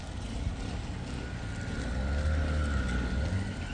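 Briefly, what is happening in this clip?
A motor engine passing by.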